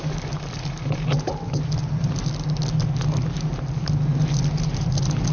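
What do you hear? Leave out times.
Loaded touring bicycle setting off and rolling along.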